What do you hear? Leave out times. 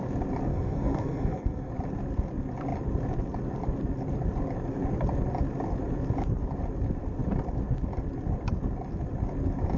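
Steady rumble of a bicycle riding on a paved path, with wind buffeting the camera's microphone.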